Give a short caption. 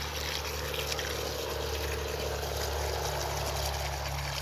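Water from a garden hose pouring into freshly dug planting holes around banana seedlings.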